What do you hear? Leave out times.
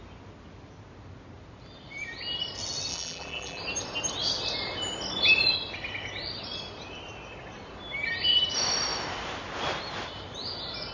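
Small birds chirping.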